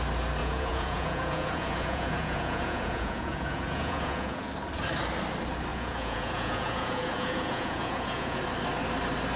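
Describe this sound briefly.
Zetor 7711 tractor's four-cylinder diesel engine starting from cold in about −15 °C frost.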